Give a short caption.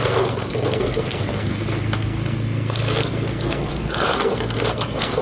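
Plastic toy excavator scraping and rolling over sandy dirt by hand, with gritty scraping and scattered plastic clicks and knocks.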